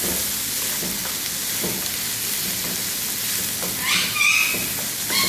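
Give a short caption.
Chicken hearts and onions sizzling in a nonstick frying pan while a wooden spoon stirs them.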